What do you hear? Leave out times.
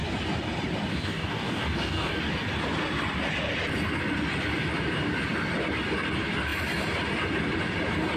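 Indian Railways goods train of BCN covered wagons rolling past: a steady rumble and clatter of steel wheels running over the rails.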